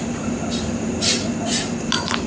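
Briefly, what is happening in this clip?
Handling noise from an earbud charging case and its USB charging cable being picked up and moved about.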